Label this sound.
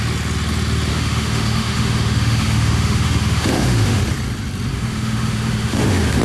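motorcycle engine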